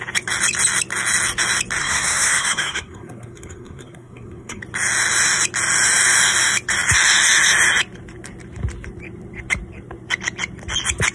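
Baby cockatiel's raspy, hissing begging calls while it takes food from a syringe, in two long stretches of about three seconds each, mixed with small quick clicks; a rapid run of clicks comes near the end.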